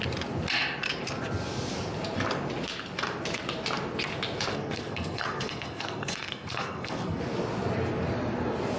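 Playing cards being gathered up and dealt onto a felt blackjack table: a string of sharp clicks and light slaps, with one louder snap about half a second in, over steady low background noise.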